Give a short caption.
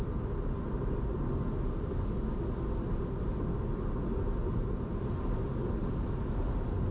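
2015 MINI One 1.2 hatchback, a three-cylinder turbo petrol, driving at motorway speed: a steady engine drone under a constant rumble of tyre and road noise, with no change in revs.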